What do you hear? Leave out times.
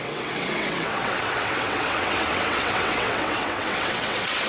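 Car engine running under the open hood, a steady mechanical hum.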